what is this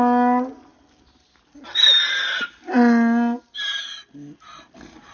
Sound effects > Animals
ANMLHors-Samsung Galaxy Smartphone, CU Donkey, Braying Nicholas Judy TDC
A donkey braying. Recorded at Hanover Pines Christmas Tree Farm.
braying, donkey